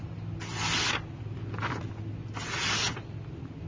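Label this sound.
knife cutting paper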